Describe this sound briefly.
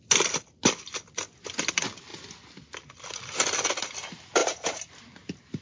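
Snow being scraped and scooped up with a metal pan, crunching and rasping in irregular bursts with short pauses.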